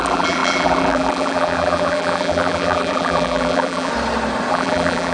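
Concrete mixer truck driving along a street: steady diesel engine and road noise with a low hum.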